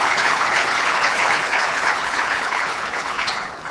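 Seated audience applauding, a dense patter of many hands clapping that dies away near the end.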